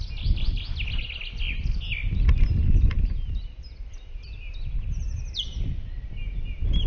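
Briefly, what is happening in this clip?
Ospreys giving bursts of sharp, high whistled alarm calls, quick runs of repeated notes with some sharply falling calls, in reaction to an intruding osprey over the nest. A low rumble of wind on the microphone runs under the calls.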